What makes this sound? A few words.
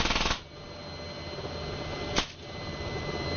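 machine gun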